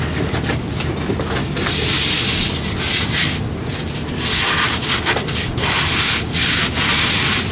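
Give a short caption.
Hands rubbing and smoothing insulation sheets against a boat's hull in irregular scraping strokes.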